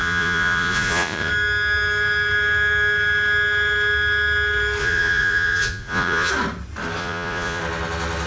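Stepper motors of a home-built GRBL CNC router running its homing cycle: a steady whine as an axis drives toward its limit switch, with a single click a little under one and a half seconds in. About six seconds in, the pitch sweeps down and back up as the axis stops and backs off the switch, then settles into a new steady whine.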